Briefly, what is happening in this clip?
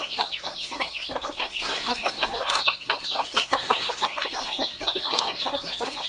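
A flock of free-range village chickens with chicks: hens clucking over a dense, unbroken stream of short high peeps.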